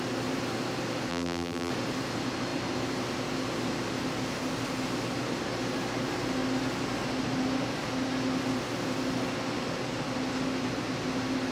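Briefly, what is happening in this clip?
Steady whirring of a stationary Taiwan Railways E1000 Tzu-Chiang push-pull train's air-conditioning and auxiliary equipment, with a low hum that pulses slightly.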